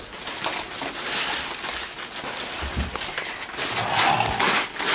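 Gift wrapping paper rustling and crinkling in irregular bursts as presents are handled and unwrapped.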